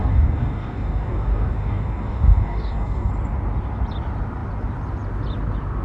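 Outdoor ambience: a steady low rumble, with a small bird chirping in short high notes every second or so and a single brief thump about two and a half seconds in.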